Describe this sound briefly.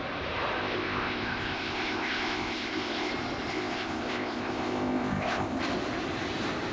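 Jet engines of a heavy airliner passing close.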